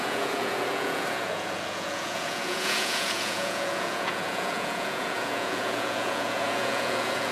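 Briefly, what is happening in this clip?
A JCB tracked excavator's diesel engine runs steadily under digging load.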